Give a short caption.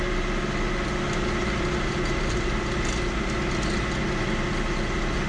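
Fiat 80-90 DT tractor's diesel engine running steadily while driving on the road, heard from inside the cab.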